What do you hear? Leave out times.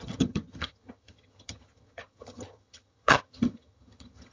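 Irregular clicks, taps and rattles of plastic LEGO Technic parts being handled and fitted together, with a few short bursts of rummaging.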